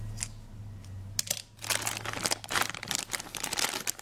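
Clear plastic packaging bag crinkling and rustling as hands handle toy cookie cutters inside it, starting about one and a half seconds in after a quiet start with a single click. A steady low hum runs underneath.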